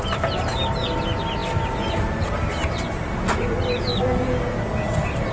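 Birds chirping: quick high chirps, several a second, thinning out after about two seconds, with a single sharp click about three and a half seconds in.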